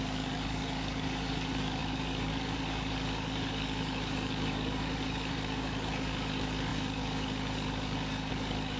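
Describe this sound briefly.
Antique tractor engine running steadily at a constant speed, driving a sawmill through a long flat belt from its belt pulley.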